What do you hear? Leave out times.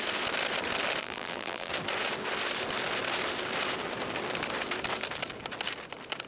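Honda TRX420 quad's single-cylinder four-stroke engine running as the quad is ridden, with heavy wind buffeting on the microphone.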